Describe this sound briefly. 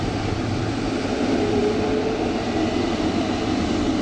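Jet airliner's engines running as it taxis along the runway after landing.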